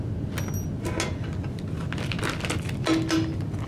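Small steel nuts and washers clicking and scraping on a steel plate as they are gathered up by hand, with a plastic parts bag rustling. The sharpest clicks come about a second in and twice near three seconds in, one leaving a short metallic ring.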